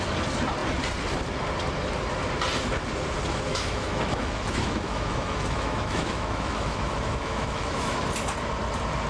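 Interior noise of a moving bus: steady engine and road rumble, with the bodywork and windows rattling and clicking now and then.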